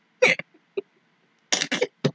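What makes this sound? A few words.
laughter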